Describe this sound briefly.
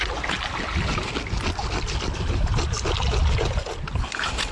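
Wet clicks and scrapes of a freshly caught kahawai being gutted, with seawater trickling and sloshing.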